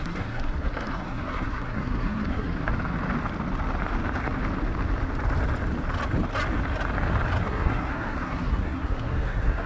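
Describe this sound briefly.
Wind rushing over the microphone and mountain-bike tyres rolling over a rough dirt track, a steady noisy rush.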